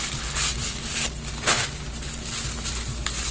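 Gift wrapping rustling and crinkling as it is pulled open by hand, with several sharp crackles.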